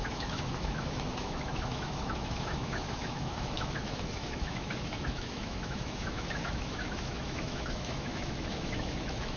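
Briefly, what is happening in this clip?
Steady rain falling on rainforest foliage, with many separate drops striking close by.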